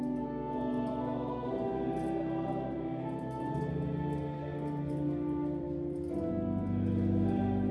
A Zoom Recording of the 17:00 pm daily chanting, at the Church of the Holy Sepulchre, Christian Quarter of the Old City, Jerusalem